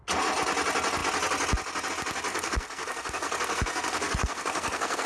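Starter motor cranking the Datsun 260Z's L28 straight-six for about five seconds without the engine catching, then stopping abruptly. A few sharper clicks stand out over the steady rhythmic churn.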